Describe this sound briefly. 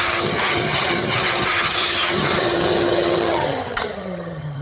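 Bosch handheld router running with a straight bit cutting MDF.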